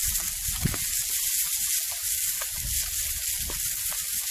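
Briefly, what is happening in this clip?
Pollack fillets frying in sunflower oil in a pan on a portable gas stove: a steady sizzling hiss with fine crackles.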